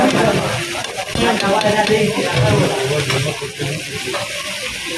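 Fish fillets sizzling in hot oil in a wide, shallow pan, with a steady hiss. A metal spatula and tongs scrape and turn the pieces, and there is one sharp clack of metal on the pan about one and a half seconds in.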